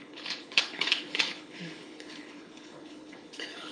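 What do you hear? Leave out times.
Screw cap being twisted back onto a plastic Coca-Cola bottle: a quick run of small clicks and plastic crackles.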